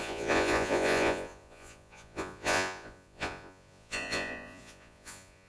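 A pot and kitchenware being handled on a stove: a scraping rustle at first, then a couple of sharp knocks and a short ringing clink about four seconds in.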